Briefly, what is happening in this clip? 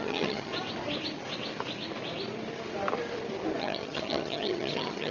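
Dry cement powder and lumps being crushed and sifted by hand, a soft crunching and pouring.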